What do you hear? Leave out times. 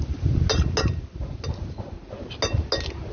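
Metal spoon clinking and scraping against a ceramic bowl while scooping papaya salad: about a dozen irregular sharp clinks, some ringing briefly.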